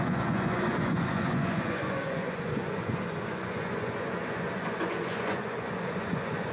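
Steady drone of an idling vehicle engine, with a few faint clicks about five seconds in.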